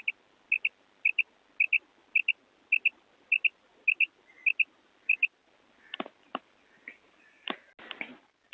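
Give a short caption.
Female quail's 'karik' call, the sound used to lure quail.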